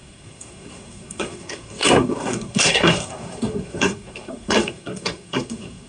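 Plastic SATA connectors and cables clicking and rattling as they are handled and plugged into a hard drive inside a desktop PC case. The light knocks begin about one and a half seconds in and come irregularly.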